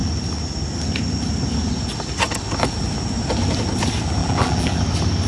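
Outdoor background: a steady low rumble with a thin, steady high whine over it, broken by a few sharp clicks, the loudest two about halfway through.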